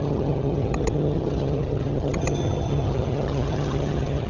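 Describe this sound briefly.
Steady rush of water pouring through a dam's open spillway gates and churning over the rocks below, with a few brief clicks.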